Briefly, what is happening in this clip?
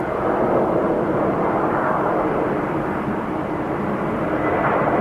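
Jet airliner's engines at climb thrust as it pulls away in a go-around.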